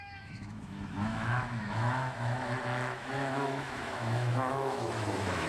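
Rally-prepared Volkswagen Golf GTI Mk2 engine pulling hard through a bend, its pitch stepping up and down as the revs rise and drop. A brief high squeal falls in pitch at the very start.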